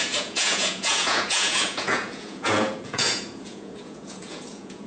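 Hacksaw cutting a small notch into the end of Schedule 40 PVC electrical conduit, about two strokes a second, stopping a little over three seconds in.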